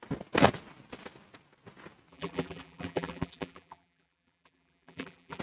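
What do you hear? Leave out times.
Close-miked eating sounds of fried noodles: wet chewing and mouth clicks, mixed with a spoon and fork scraping and clinking on a metal plate.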